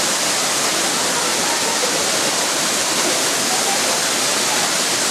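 Waterfall cascading down a rock face: a steady, unbroken rush of falling water with a bright hiss.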